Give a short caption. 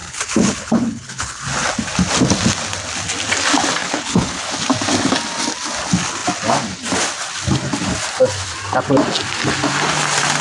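Plastic wrapping (a thin clear bag and a black bin-bag) being pulled and handled, rustling and crinkling with irregular crackles.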